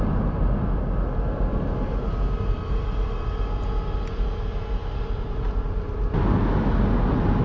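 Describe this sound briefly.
Car ferry's engines running as it comes in to the berth: a steady low rumble with a faint steady hum above it. The sound shifts abruptly a few times.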